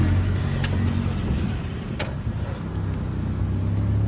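Car engine and road noise, a steady low hum while driving, with two short sharp clicks.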